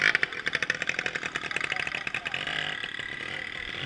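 Small two-stroke moped engines running close by with a rapid, even putter, their pitch rising and falling as they are revved.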